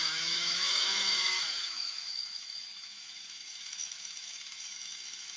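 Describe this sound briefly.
Two-stroke chainsaw idling.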